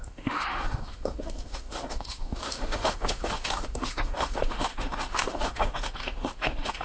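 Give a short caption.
A person chewing and biting food close to the microphone: wet mouth noises with many quick, irregular clicks.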